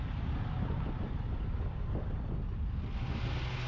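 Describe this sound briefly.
Engines of old trucks running as they drive slowly past.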